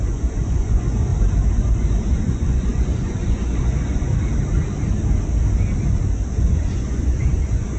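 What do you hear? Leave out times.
Insects droning in a steady, high-pitched chorus over a constant low rumble.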